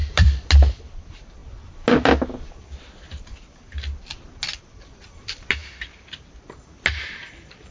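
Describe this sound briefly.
A run of sharp knocks and cracks.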